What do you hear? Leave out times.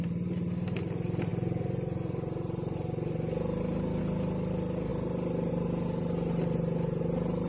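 Motorcycle engine running at a steady pitch, heard from on the moving bike.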